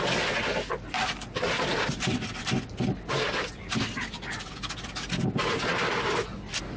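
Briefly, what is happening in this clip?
Gloved hands working wet clay and granular bonsai soil on a slab: irregular rustling, scraping and gritty handling noises.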